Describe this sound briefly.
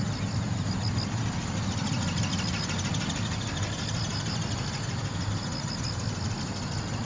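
Steady, wavering drone of a small robot ornithopter in flight: a brushless electric motor and gear train driving its flapping wings, with slow rising and falling sweeps as it circles overhead.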